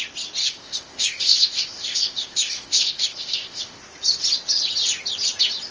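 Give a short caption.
A flock of Eurasian tree sparrows chirping busily, many short overlapping chirps at once.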